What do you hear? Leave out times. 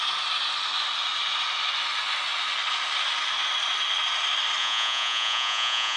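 Model train running past: the motor whirs and the wheels clatter continuously over the model track.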